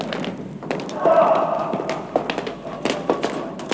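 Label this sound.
footsteps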